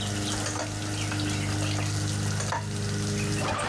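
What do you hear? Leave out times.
Yamaha F6 four-stroke outboard running steadily at idle under a steady hiss of running water, with a few sharp clicks and knocks of hands and tools on the motor.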